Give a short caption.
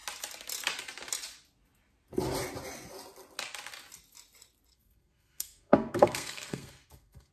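Small aquarium stones clinking and rattling in about six separate bursts as handfuls are scooped from a mug and dropped onto the soil of a ceramic succulent pot as top dressing.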